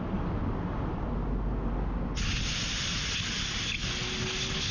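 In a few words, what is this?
air blow gun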